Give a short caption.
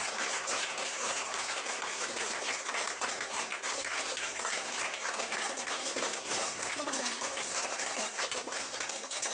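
A crowd of children and adults applauding: many hands clapping fast and unevenly.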